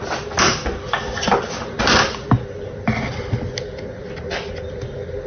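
A few scattered knocks and clicks, the loudest about half a second in and again around two seconds in, over a faint steady hum.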